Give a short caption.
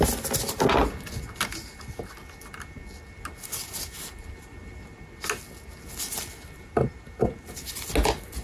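Irregular small clicks, taps and short scrapes of hand work on a resin-printer vat frame: screws picked up and fitted, and the thin FEP film punctured with an X-Acto knife.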